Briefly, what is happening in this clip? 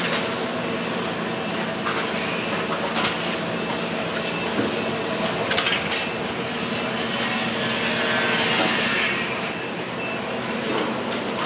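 Steady mechanical rumble with a low, even hum, dotted with irregular clicks and knocks.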